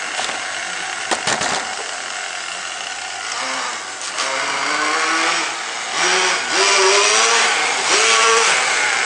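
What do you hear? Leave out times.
Two-stroke nitro glow engine of a Tamiya TGX 1/8-scale radio-controlled car running, its pitch rising and falling over and over as the car speeds up and slows down.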